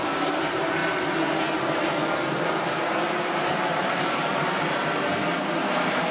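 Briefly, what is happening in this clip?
A pack of four-cylinder dash-series stock cars racing around a paved oval track.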